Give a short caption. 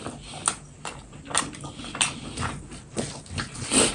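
Close-miked wet chewing and biting of duck curry and rice eaten by hand.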